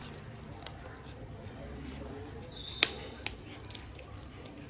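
A cat chewing raw fish: wet chewing with a few sharp clicks, the two loudest about three seconds in and near the end.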